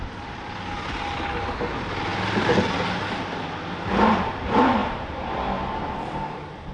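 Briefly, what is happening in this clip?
Buell V-twin motorcycle engine running on the road.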